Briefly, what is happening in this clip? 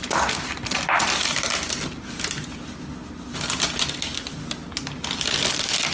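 Parchment paper crinkling and a flexible silicone mold being bent and handled as set butter rounds are popped out onto the paper.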